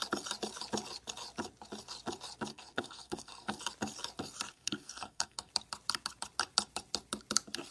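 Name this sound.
spoon stirring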